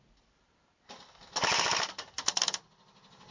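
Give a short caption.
Airsoft rifle firing on full auto in several rapid bursts.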